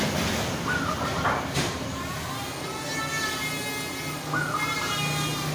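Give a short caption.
Zebra doves (perkutut) giving a few short coos over steady traffic noise.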